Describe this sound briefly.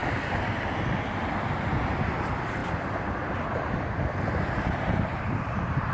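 Wind buffeting the microphone, a gusty low rumble over a steady background noise.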